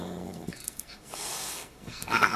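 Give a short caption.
A dog and a Siamese cat play-fighting.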